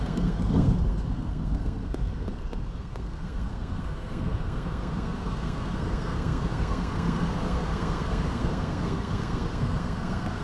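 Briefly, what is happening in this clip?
Steady rumble and rattle of an NJ Transit Comet IV passenger coach running at speed on the rails, heard from inside the car.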